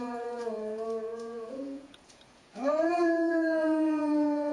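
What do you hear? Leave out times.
Basset hound howling.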